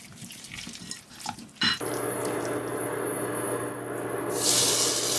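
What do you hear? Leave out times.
Light clinks of a spoon against a glass bowl as flour is mixed into cabbage.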